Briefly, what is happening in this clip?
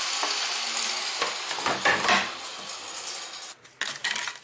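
Angle grinder cutting lengthwise along a 100 mm PVC pipe held in a vise.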